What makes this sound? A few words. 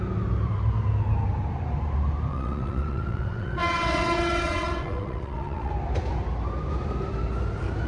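train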